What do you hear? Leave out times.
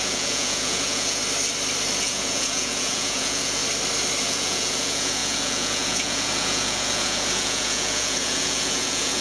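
Vibratory bowl feeder running, its stainless steel bowl full of pencil clips that rattle steadily as they are shaken round the bowl and out along the feed tracks.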